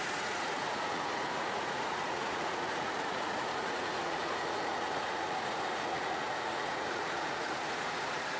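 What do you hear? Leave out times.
A long loaded freight train of open wagons rolling slowly past on jointed track, wheels and wagons clattering steadily with a faint wheel squeal.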